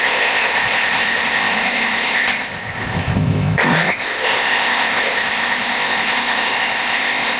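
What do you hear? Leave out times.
Countertop electric blender running, blending banana, milk and chocolate sauce into a smoothie.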